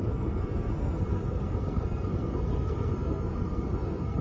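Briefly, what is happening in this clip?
Interior of a Volvo double-decker bus with an Alexander ALX400 body, cruising.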